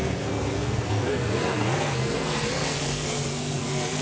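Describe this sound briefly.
Dirt-track race car engines running laps, the pitch rising and falling as they accelerate and back off.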